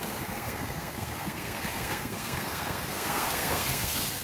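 Small surf breaking and washing up a sandy beach, swelling about three seconds in, with wind rumbling on the microphone.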